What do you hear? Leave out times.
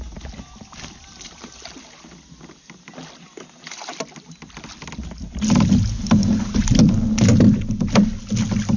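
A small bass being reeled in and landed beside a plastic fishing kayak. Light clicks and handling noise come first.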